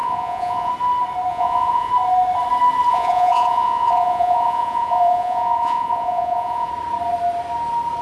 Ln., Yingshi Rd., Banqiao Dist. - Coffee shop
In the Coffee shop, Sound of an ambulance, Sound from the construction site
Zoom H2n MS+ XY
Banqiao District, New Taipei City, Taiwan, 21 August, 11:08